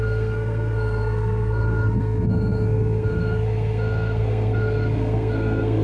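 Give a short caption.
John Deere mini excavator's diesel engine running as the machine tracks backward.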